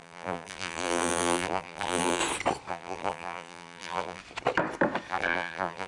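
A person eating noodles: two long slurps a little after half a second in, with chewing and short clicks around them.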